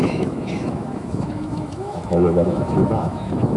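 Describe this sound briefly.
Indistinct voices talking over the hoofbeats of a pony cantering on a sand arena.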